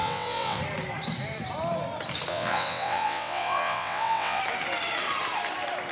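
Basketball game in a gym: a ball dribbling on the hardwood floor, sneakers squeaking in many short chirps as players run, and voices from players and spectators.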